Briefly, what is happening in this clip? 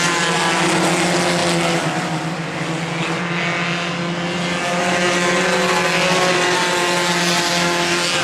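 Several stock-car racing engines running hard together as a pack laps the oval, the sound swelling and easing a little as the cars pass.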